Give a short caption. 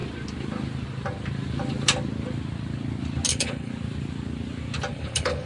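Small single-cylinder stationary diesel engine running steadily with an even low pulse, while a hand works its lever.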